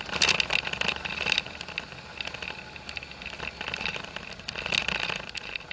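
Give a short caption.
Polaris four-wheeler engine running under way on a rough dirt trail, with frequent sharp clicks and rattles.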